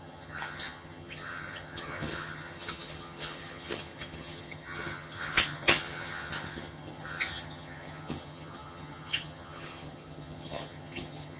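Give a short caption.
Fingers mixing and squeezing rice with chicken curry on a stainless steel plate, with wet squishing and irregular sharp little clicks of fingers and food against the metal, along with mouth sounds of eating.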